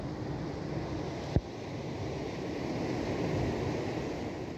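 Sea surf washing against shore rocks, swelling to a peak about three and a half seconds in and then easing off. A single sharp click about one and a half seconds in.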